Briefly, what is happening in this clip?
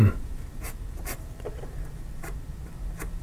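Sharpie felt-tip marker drawing on a thin aluminum sheet: a scatter of faint short scratches and ticks as lines are marked out.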